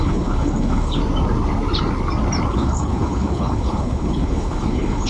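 Small aviary finches and waxbills chirping: short, high tweets scattered through, over a steady low background rumble.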